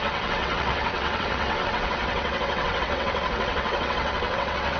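The supercharged 4.6-litre V8 of a 2003–04 Mustang Cobra cranking on the starter for about five seconds without firing, then stopping. It is a no-start caused by no fuel pressure.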